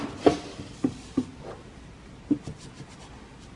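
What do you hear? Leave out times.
Cat litter being scattered and scraped by hand: a run of short rustles and clicks.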